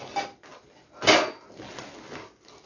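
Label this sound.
plastic sack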